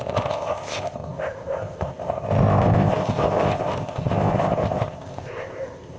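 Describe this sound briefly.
Dogs barking again and again.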